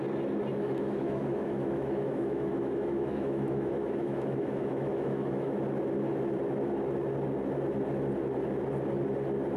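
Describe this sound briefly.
Saab 340's General Electric CT7 turboprop engines and propellers running steadily, heard inside the cabin beside the engine: a loud, even drone carrying several steady propeller tones.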